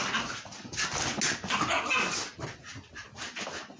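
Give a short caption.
Dogs panting hard in short irregular bursts as they tug at a plush toy in play.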